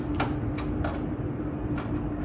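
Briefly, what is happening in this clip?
USB plug being fitted into a computer case's USB port.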